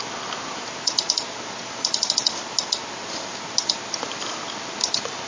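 Laptop keyboard keys tapped in short, quick bursts of a few keystrokes at a time, sharp light clicks separated by pauses.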